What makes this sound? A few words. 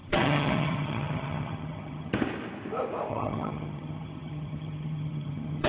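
fireworks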